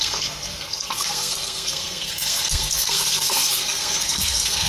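Banana kofta balls deep-frying in hot oil in an iron kadhai: a frying hiss with fine crackle that grows louder as more balls go into the oil.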